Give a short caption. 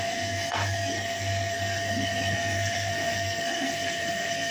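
Wooden spatula stirring chicken in a frying pan.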